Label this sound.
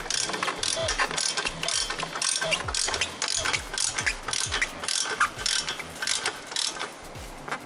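ratchet wrench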